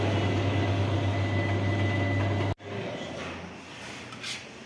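Electric bakery dough mixer running, a steady low motor hum as the bowl turns through flour. About three seconds in the hum cuts off abruptly, leaving a quieter rumble with a few light clicks.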